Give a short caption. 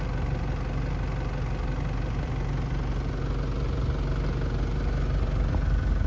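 Nissan Elgrand's ZD30DD 3.0-litre four-cylinder diesel idling steadily, with one sharp click late on.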